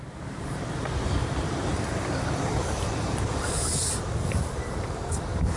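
Road traffic noise: a steady low rumble of passing vehicles that builds over the first second, with a few brief hisses around three to four seconds in.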